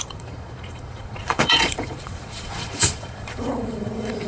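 Cats squaring off in a territorial standoff: a sharp, loud outburst about one and a half seconds in, a brief hiss around three seconds, then a low, drawn-out growl that starts near the end.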